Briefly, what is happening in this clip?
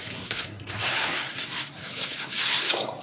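Dry leaves rustling and crackling as they are gathered and dropped into a compost bag.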